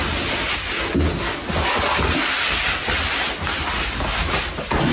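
Fabric rustling as a long-sleeved mountain-bike jersey is pulled on over the head and tugged down over a molded chest protector, with a couple of soft knocks.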